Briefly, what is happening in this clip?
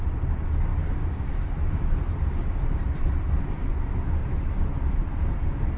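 High Speed Train (InterCity 125) under way, a steady deep rumble from its Class 43 power car's Paxman VP185 V12 diesel mixed with running noise of the wheels on the rails. A few faint steady tones sit above the rumble.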